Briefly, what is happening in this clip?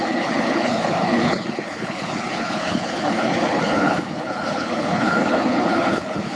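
Diesel engines of a crawler bulldozer and a wheel loader working rock, running steadily with scattered knocks.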